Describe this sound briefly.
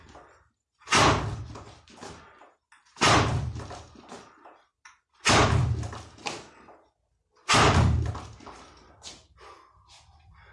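Fist striking a spring-mounted wooden makiwara board with kizami zuki jabs.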